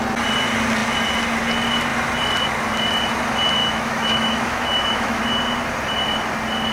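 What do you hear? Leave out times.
A bus's engine running steadily.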